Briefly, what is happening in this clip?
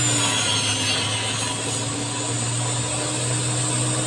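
Homemade table saw driven by an angle grinder, running steadily while it crosscuts small wooden pieces.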